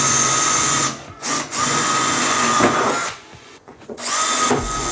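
Cordless drill-driver running in three short bursts of steady whine, driving fixing screws through the plate of a door lock into the van door. The first burst stops about a second in, the next runs for nearly two seconds, and the third starts about four seconds in after a short pause.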